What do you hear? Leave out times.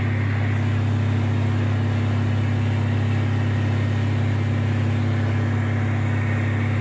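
An engine running steadily at one constant speed, a loud low drone that does not change.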